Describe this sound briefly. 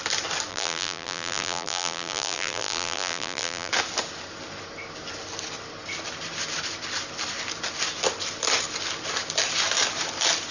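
Dried lotus leaves crackling and snapping as they are bent and pulled apart by hand, in irregular sharp crackles. The crackles come in two runs.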